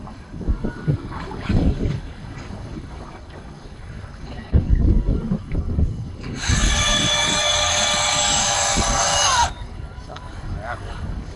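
An electric fishing reel's motor whines steadily for about three seconds, starting about six and a half seconds in and cutting off suddenly as it winds line in on a deep-drop rig. Earlier, a few low thumps and rumbles are heard.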